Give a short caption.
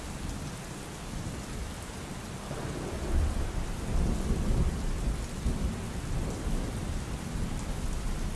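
Steady rain with rolling thunder.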